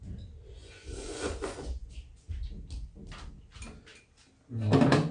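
Tableware noises: metal chopsticks clicking against bowls and a pan on a metal tray, with a louder clatter near the end.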